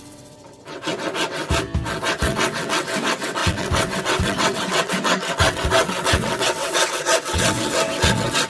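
Hand saw cutting across a green bamboo (bambu Jawa) pole, a steady run of back-and-forth strokes that starts about a second in.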